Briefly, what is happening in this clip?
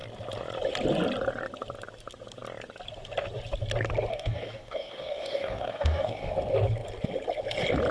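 Muffled water sloshing and gurgling around an underwater camera's housing, with scattered knocks.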